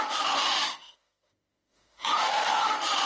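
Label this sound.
lion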